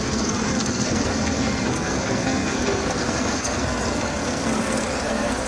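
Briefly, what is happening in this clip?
Benchtop milling machine cutting a steel blank with a 12mm roughing end mill: a steady machining noise with a thin high whine.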